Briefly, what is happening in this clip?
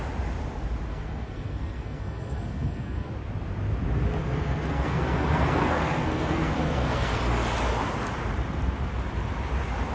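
City street traffic: cars, vans and buses driving past with a steady engine and tyre rumble.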